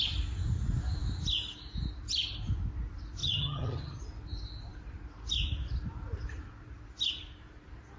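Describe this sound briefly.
A small songbird calling outdoors.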